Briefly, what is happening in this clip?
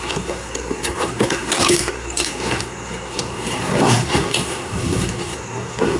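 Cardboard laptop shipping box being handled: scraping, rustling and tapping on the cardboard.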